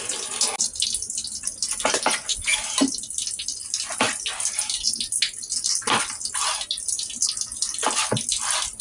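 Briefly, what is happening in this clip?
Kitchen knife slicing an eggplant on a wooden cutting board: irregular sharp knocks of the blade hitting the board, with a few stretches of soft hiss between them.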